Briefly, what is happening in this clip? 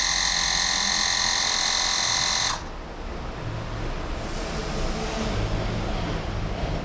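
Bosch EasyPump cordless mini compressor running steadily with a high whine as it inflates an electric scooter tyre from 1.3 to 3 bar.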